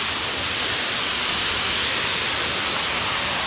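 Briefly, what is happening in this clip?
Steady rush of a waterfall cascading over rocks, growing slightly louder as it comes closer.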